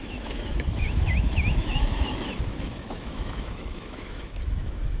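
Wind rumbling on the microphone, with a short run of quick high chirps, each dipping and rising in pitch, about a second in.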